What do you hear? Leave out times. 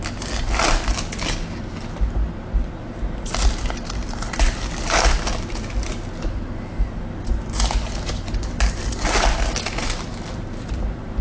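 Plastic-foil wrappers of Topps Chrome baseball card packs crinkling and tearing open by hand.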